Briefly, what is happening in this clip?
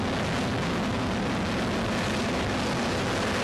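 Boeing 747-200's four jet engines at takeoff thrust during the takeoff roll.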